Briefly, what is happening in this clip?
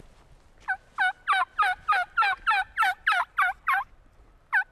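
Turkey yelping.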